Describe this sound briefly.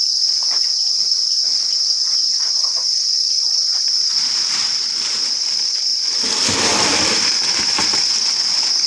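A dense chorus of farmed crickets chirping, a steady high-pitched trill.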